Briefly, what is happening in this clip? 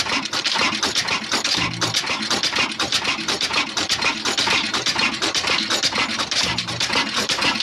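Pakistani-built 26 hp horizontal diesel engine running steadily, with a fast, even mechanical clatter from its valve gear and fuel injection.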